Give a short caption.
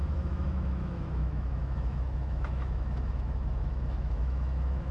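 Heavy machinery engine running steadily.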